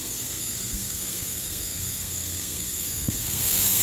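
Aircraft carrier flight-deck washdown sprinklers (flush-deck nozzles) spraying water: a steady hiss of spray that grows louder near the end, with a single sharp click shortly before.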